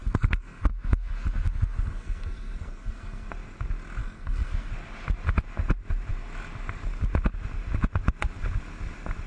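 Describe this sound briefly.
Dirt bike engine running while riding along a dirt road, heard from a helmet-mounted camera, with frequent irregular thumps and buffets over the engine sound.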